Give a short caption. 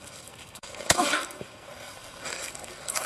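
River water lapping and trickling at a pebble shore, broken by a few sharp clicks and short scuffing noises.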